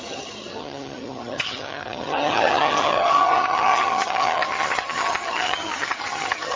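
A baseball bat cracks sharply against the pitched ball once, about a second in, for a base hit. Then a crowd of voices cheers and shouts, louder than before, with some long held calls.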